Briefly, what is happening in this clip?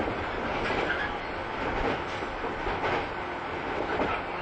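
Running sound inside the motor car (KuMoHa 115) of a 115-series electric train: wheels clicking over rail joints over a steady rumble and hum of the running gear, at a steady pace.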